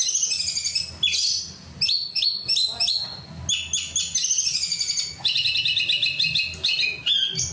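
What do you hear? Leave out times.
Long-tailed shrike (Madura cendet) singing continuously: a fast, varied run of high whistled and chattering phrases, broken by bursts of rapid, evenly repeated rattling notes likened to a sewing machine.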